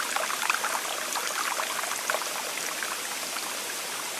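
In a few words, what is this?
flowing water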